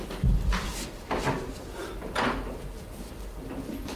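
A wooden door being handled: a low thud about half a second in, then several short knocks and scrapes.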